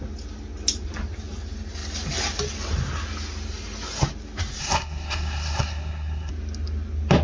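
Light handling noises of a saucepan on a glass-top electric stove: a few soft knocks and a brief scraping rustle, with a sharper knock near the end.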